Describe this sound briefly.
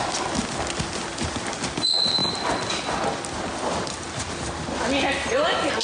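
Hoofbeats of a ridden horse moving over the sand footing of an arena, a run of soft, irregular thuds.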